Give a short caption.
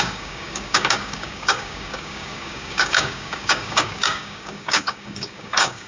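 Scattered clicks and clunks around a 2006 Ford Fiesta's gearbox shift linkage as the car is tested after its broken gear-cable bushing was replaced.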